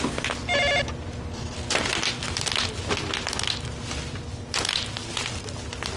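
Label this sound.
plastic crinkling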